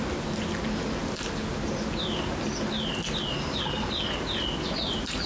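A bird calling in the background: a quick run of short falling chirps, about three a second, starting about two seconds in, with a few faint clicks from eating.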